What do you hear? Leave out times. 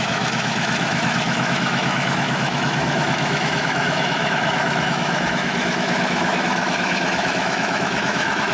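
MLW MX627 diesel-electric locomotive working hard as it pulls a passenger train away, a steady heavy engine sound with a high whine rising slowly in pitch.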